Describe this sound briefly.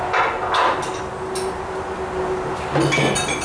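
Metal parts being handled: a handful of separate knocks and clinks.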